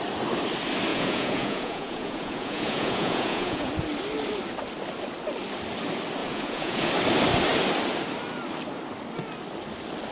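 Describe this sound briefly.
Waves washing and breaking around people standing chest-deep in choppy water.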